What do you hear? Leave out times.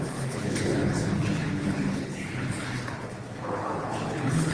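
Indistinct chatter: several people talking at once in low voices, too muddled to make out words.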